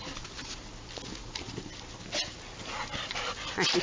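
Golden retriever panting close to the microphone, with faint irregular snuffs and rustles. Near the end comes a louder short pitched sound, a brief vocal call.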